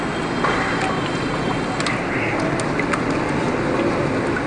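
Spatula stirring syrup in an aluminium pot, with a few light ticks of the spatula against the pot, over a steady rushing noise.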